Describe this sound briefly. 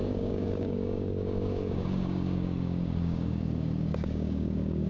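Motorcycle engine running steadily on the move, its pitch shifting slightly.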